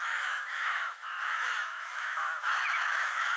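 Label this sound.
crow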